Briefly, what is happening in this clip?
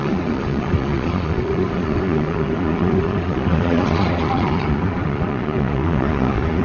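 Steady low road and engine rumble inside a car's cabin while driving along a highway.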